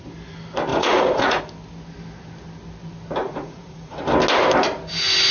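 A few sharp clicks of a center punch dimpling hole marks in a car's sheet-metal deck lid. Near the end a cordless drill starts up and runs with a steady whine as it begins a pilot hole.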